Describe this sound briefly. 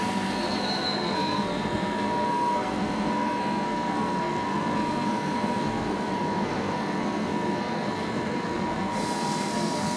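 Narrow-gauge electric trains in a station: a steady high electrical whine with a low hum underneath from a standing electric locomotive.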